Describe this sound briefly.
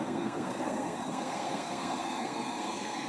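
Oxy-fuel torch flame burning with a steady rushing hiss.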